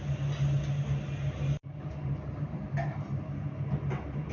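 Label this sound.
machine hum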